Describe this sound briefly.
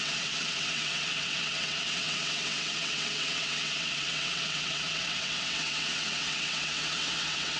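Ultralight trike's engine and propeller droning at a steady cruise, with air rushing hard over the microphone.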